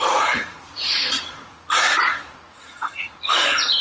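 A man breathing hard after exercise, in short heavy breaths about one a second; one breath near the end has a slight whistle.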